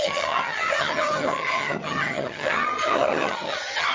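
A crowd of spectators, many of them children, shouting and calling out over one another.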